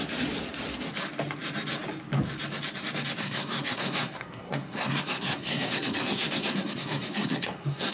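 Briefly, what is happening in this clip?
Paint roller rolling primer onto a panel in repeated strokes: a steady rubbing with brief pauses.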